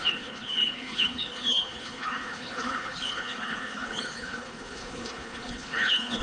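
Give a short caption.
Honey bees buzzing around a hive entrance as a steady hum, under repeated runs of loud honk-like bird calls and scattered higher chirps from birds nearby.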